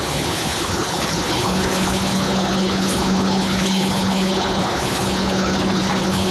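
Small single-cylinder petrol engine of a garden power tool running steadily at high speed under test, a flat, even tone with a busy mechanical noise around it. A few sharp metallic clicks from parts being handled.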